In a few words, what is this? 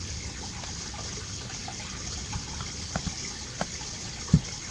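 camera parts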